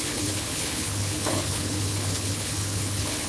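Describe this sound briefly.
Pork strips and shrimp sizzling as they stir-fry in a nonstick wok, turned with a plastic spatula that scrapes and now and then knocks the pan. A low hum runs underneath.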